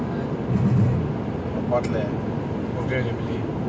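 Steady road and engine noise inside a car cruising on a highway, with a voice sounding over it.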